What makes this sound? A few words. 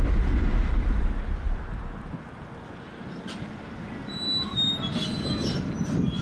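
excavator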